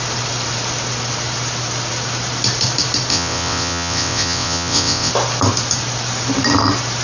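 A wire whisk clinking against small ceramic bowls as beaten eggs are scraped out into a bowl of cornmeal and flour: a quick run of light clinks about two and a half seconds in, then scattered clinks and a knock, over a steady low hum.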